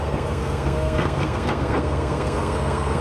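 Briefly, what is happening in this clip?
Kobelco SK260-10 crawler excavator's diesel engine running steadily, with frequent metallic clanks and rattles from the machine working.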